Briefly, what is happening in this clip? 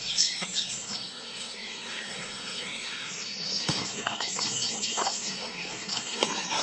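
Songbirds singing a fast, repeated phrase of quick high notes, with a few knocks and rustles from camping gear being packed away.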